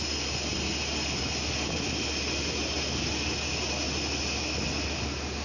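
Steel plate being edge-milled on a CNC drilling machine with a right-angle milling head: the cutter runs steadily, giving a loud, continuous machining noise with several high, steady whining tones on top.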